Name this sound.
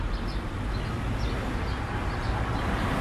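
street ambience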